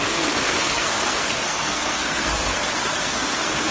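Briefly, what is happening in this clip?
Stream water running steadily, an even rushing without pauses.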